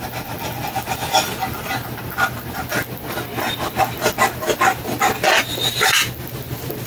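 Utility knife blade scratching through sealer-stiffened cloth as it is trimmed along a guitar body's edge, with the fabric rustling in the hand. Faint short scrapes that come closer together and louder in the second half, loudest about five and a half seconds in.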